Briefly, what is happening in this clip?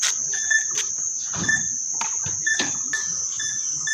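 Steady high-pitched insect buzz.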